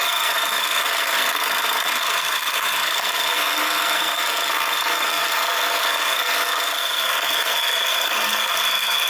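Domestic sewing machine running steadily during free-motion stitching: a faint, even mechanical whir.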